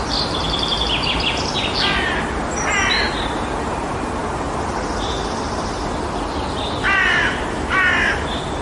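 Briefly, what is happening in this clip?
Outdoor ambience with birds calling in short repeated series over a steady hiss.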